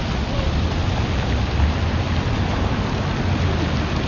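Wind buffeting the camera microphone: a steady, uneven low rumble over a continuous hiss, with no distinct events.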